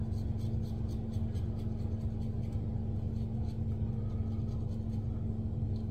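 Gold Gillette double-edge safety razor scraping through lathered stubble under the nose, in quick short strokes, each a brief scratchy rasp. A steady low hum runs underneath.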